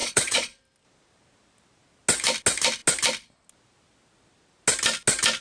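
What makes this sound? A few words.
clicks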